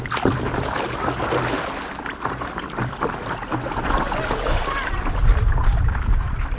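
Water trickling and lapping against an inflatable stand-up paddleboard as it is paddled, with small splashes from the paddle strokes. A low rumble of wind on the microphone builds over the last couple of seconds.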